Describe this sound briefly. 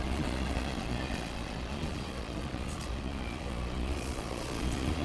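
Double-stack intermodal freight cars rolling steadily past a grade crossing, a continuous rumble of wheels on rail with clickety-clack and sharp clanks now and then.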